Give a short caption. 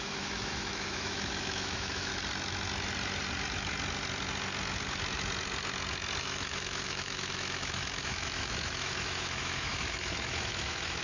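Farm tractor's diesel engine running steadily under load while hauling a trolley piled with sugarcane.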